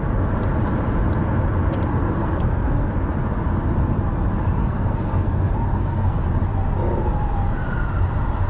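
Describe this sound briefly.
Steady low rumble of a car driving.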